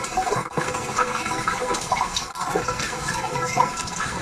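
Bathtub water running and dripping: a low, steady watery noise with small splashes and drips.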